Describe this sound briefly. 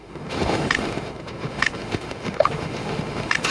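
Lump hardwood charcoal poured from its bag into a kamado grill's firebox.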